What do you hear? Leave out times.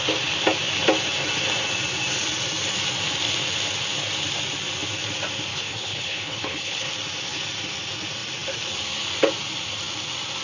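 Chowmein stir-frying in a non-stick wok: a steady frying sizzle while the noodles and vegetables are tossed with a spatula.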